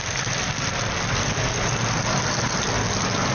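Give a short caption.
Oil and egg sizzling and crackling on a large hot iron tawa griddle as an egg omelette fries, over a steady low hum.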